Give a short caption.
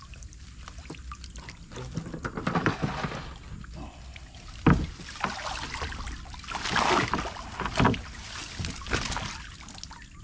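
Fish thrashing and splashing in the water inside a wire-mesh fish trap as it is hauled up against a wooden boat, in repeated short bursts.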